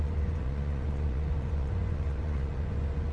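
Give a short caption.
Steady road noise inside a moving car's cabin.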